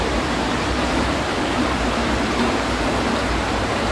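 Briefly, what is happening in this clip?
Natural stream running beneath the floor: a steady, even rush of water.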